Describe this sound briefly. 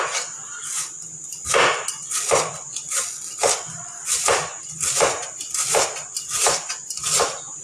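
Knife chopping on a wooden cutting board.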